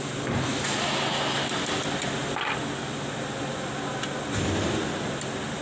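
Metal clicks, scrapes and knocks from rear drum brake shoes and their spring hardware being handled and fitted by hand. There are two heavier knocks, one about half a second in and one a little after four seconds, a short scrape in between, and several light clicks.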